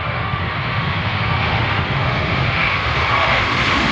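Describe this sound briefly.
Boeing 737-800's CFM56-7B turbofan engines at takeoff thrust.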